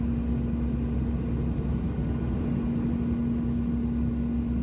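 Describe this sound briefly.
Cabin noise of a Boeing 717-200 heard from a window seat beside its rear-mounted Rolls-Royce BR715 turbofan, on approach to land: a steady engine roar with a constant low hum running through it.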